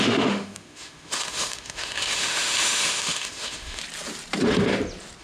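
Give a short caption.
Dry branches being gathered as firewood.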